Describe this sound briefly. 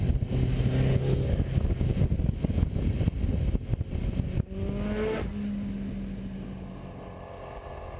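Motorcycle riding on the road: wind buffeting the on-bike camera's microphone over the engine.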